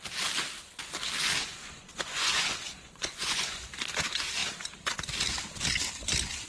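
Dry fallen leaves rustling and crunching in repeated swishes, followed near the end by several sharp knocks of a hatchet against wood, about two a second.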